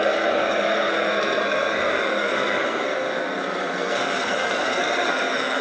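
MAN Schienenbus (German railbus) diesel engine sound, played by a DCC sound decoder through a small EM2 speaker in a model railcar, running steadily as the model moves along the track. The engine note dips slightly about halfway through.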